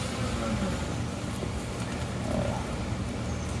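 A steady low hum under faint background noise.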